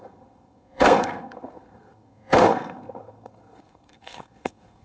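Two 9mm pistol shots about a second and a half apart, each a sharp crack that rings out and fades over about half a second.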